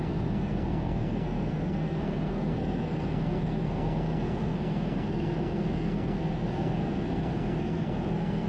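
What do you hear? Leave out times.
Piston engine and propeller of a single-engine light airplane, heard from inside the cockpit as a steady, loud drone.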